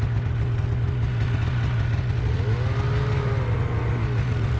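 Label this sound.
snowmobile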